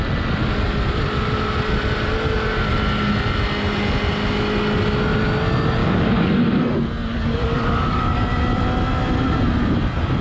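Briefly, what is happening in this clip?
Honda CBR1000RR Fireblade inline-four engine running hard under load. Its pitch sweeps up and down, dropping briefly several times and climbing again.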